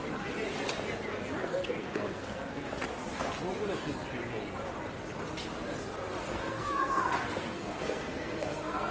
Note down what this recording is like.
binaural walk-through in the covered market of Baluty. Made during a sound workshop organized by the Museum Sztuki of Poland